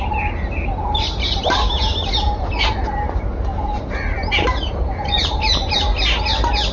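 Birds chirping in the surrounding trees, with a fast run of short chirps in the second half. A few sharp clicks, the loudest about one and a half seconds in, are badminton rackets striking the shuttlecock during a rally.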